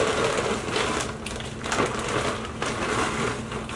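Hash browns being tipped out of their bag into a bowl of creamy mixture: an irregular rustling crunch with crackly bits, tailing off towards the end.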